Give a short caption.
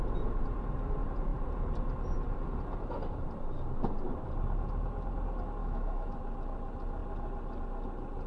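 Steady car engine and road noise, heard from inside a vehicle, slowly getting quieter, with no impact.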